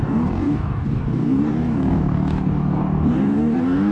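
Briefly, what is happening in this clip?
Yamaha YZ250X two-stroke dirt bike engine riding a dirt trail, revving up and down again and again as the throttle is opened and closed.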